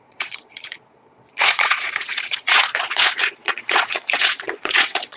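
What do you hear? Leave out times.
Foil wrapper of a 2011-12 Panini Titanium hockey card pack crinkling as it is torn open and the cards are pulled out.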